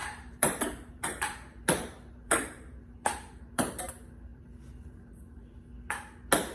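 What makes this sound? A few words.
table tennis ball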